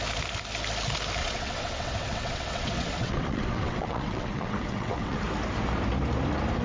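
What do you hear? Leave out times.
Water running from fountain spouts and pipes, splashing into stone and concrete troughs.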